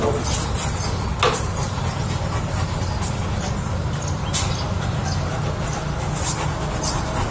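A dog moving about on a tiled floor: a few light, scattered clicks, the clearest about one and a half seconds in, over a low steady hum.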